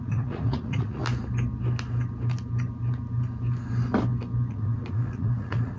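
A sprinkle-covered sugar cookie being chewed with the mouth close to the microphone, a steady chewing rhythm of about three bites a second with small crisp crunches from the sprinkles. Two louder crunches come about half a second in and past the middle.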